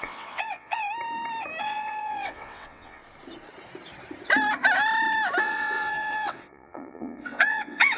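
Rooster crowing three times, each crow a run of long held notes.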